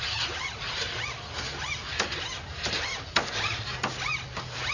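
Retrieval tool's thin shaft being pulled by hand out through an articulating guide tube, sliding against the tube with a series of faint short squeaks that rise and fall in pitch, about two a second. A single sharper click comes a little past halfway.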